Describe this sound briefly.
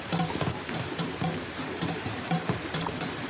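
Rain falling steadily.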